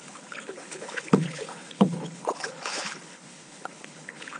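Kayak paddle being handled against a plastic kayak: two sharp knocks on the hull, the louder about a second in and the next at two seconds, followed by water splashing and dripping off the paddle.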